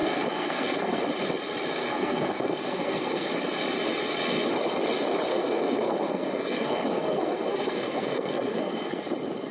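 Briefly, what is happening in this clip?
Challenger MT765B crawler tractor's CAT C9 ACERT turbocharged six-cylinder diesel running steadily under load as it pulls a four-furrow plough.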